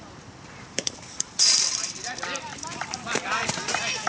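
A baseball striking the chain-link backstop: a sharp knock about a second in, then a loud, brief metallic rattle of the fence, followed by spectators' voices.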